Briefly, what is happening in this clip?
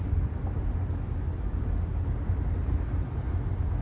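Car driving on a freeway: steady low road and engine rumble.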